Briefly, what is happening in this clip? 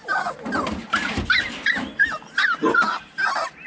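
Puppy whimpering.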